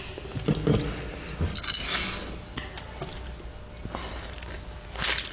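Close-miked eating of spaghetti off a fork: wet chewing and lip smacks, with scattered sharp clicks and a few short noisy bursts.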